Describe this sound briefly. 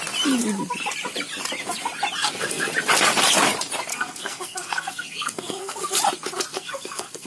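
A flock of chickens and Muscovy ducks crowding in at feeding time: hens clucking, wings flapping and short scuffling knocks.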